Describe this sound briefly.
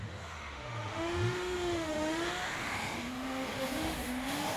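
BMW E46 drift car engine revving hard, its pitch repeatedly climbing and dropping through the slides, with tyres squealing and skidding on tarmac.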